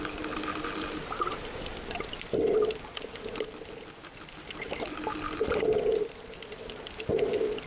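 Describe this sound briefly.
Muffled underwater water noise picked up by a submerged camera.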